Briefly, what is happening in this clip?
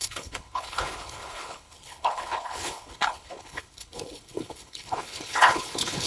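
Scattered light knocks and clicks from plastic harvest crates being handled.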